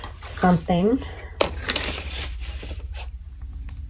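Paper being handled at a craft table: a sharp tap about one and a half seconds in, then about a second of crinkling, tearing paper noise. Before it comes a brief two-note hum from a voice.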